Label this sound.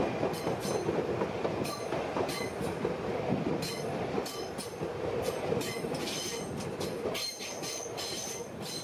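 train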